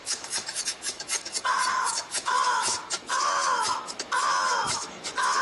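Crows cawing: a run of harsh calls, mostly in pairs, starting about one and a half seconds in. Rapid sharp clicks run under them.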